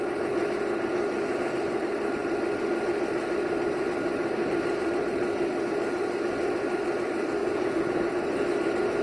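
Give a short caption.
Diesel-electric locomotive engine running steadily, a Romanian CFR Class 64 (GM-engined rebuild) approaching.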